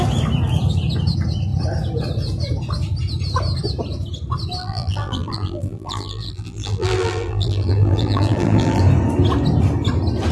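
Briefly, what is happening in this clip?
Chickens clucking, with chicks peeping in many short high notes throughout.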